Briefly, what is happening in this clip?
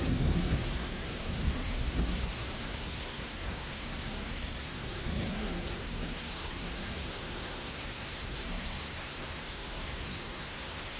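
Steady rain hissing, with low rolls of thunder that come and go.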